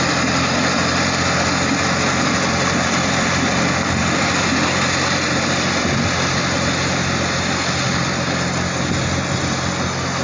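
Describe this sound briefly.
Compact tractor engine running steadily while towing a working mini round hay baler.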